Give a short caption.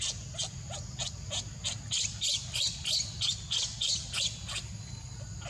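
Baby macaque crying: a short falling squeak.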